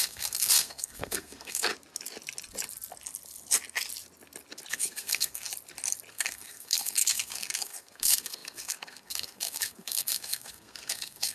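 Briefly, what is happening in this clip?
Close-miked eating: a person biting and chewing crunchy food, with irregular loud crunches.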